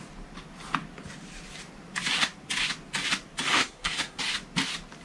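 A light click as the wooden scratch stylus is set down, another a second later, then about seven quick swishes of a dry flat paintbrush sweeping over the scratch-art paper to clear away the scratched-off flakes.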